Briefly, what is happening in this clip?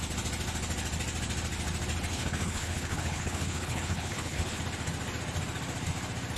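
Log band saw mill running steadily without cutting.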